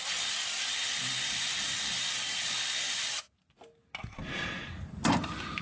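Power ratchet running steadily for about four seconds, spinning out the 13 mm bolt on the engine's motor mount, then cutting off abruptly. After a short gap come light metal clinks and one sharp knock.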